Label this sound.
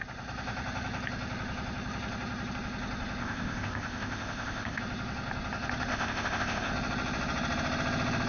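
boat engine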